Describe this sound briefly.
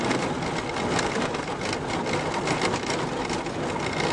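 Vehicle cabin noise while driving an unsealed dirt track: engine running under a steady rush of tyre and road noise with constant rattling from the rough surface.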